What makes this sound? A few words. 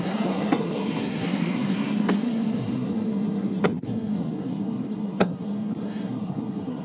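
vehicle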